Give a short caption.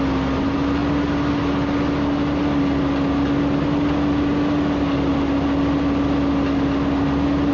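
Valtra T202 tractor's six-cylinder diesel engine running steadily under load while pulling a seven-furrow reversible plough, heard up close.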